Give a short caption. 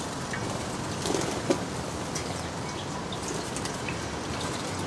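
Sparrows bathing and drinking at shallow water dishes: scattered short chirps and brief wing flutters over a steady background hiss.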